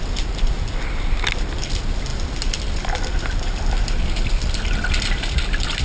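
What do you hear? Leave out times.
Underwater sea ambience heard through an action camera's waterproof housing.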